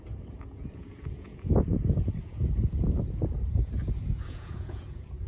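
Wind buffeting the microphone: a low, uneven rumble in gusts, growing much stronger about one and a half seconds in.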